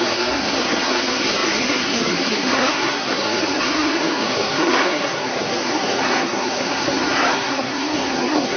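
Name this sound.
race car engine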